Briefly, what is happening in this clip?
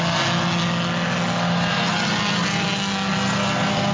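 Several small tuner-class race cars running around a short oval track, their engine notes rising and falling continuously as they accelerate and lift through the turns.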